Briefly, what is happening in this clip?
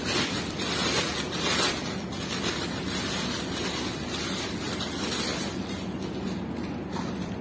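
Thin plastic bags rustling and crinkling as clear plastic stands are unwrapped and handled, with a few sharp clicks of hard plastic knocking together.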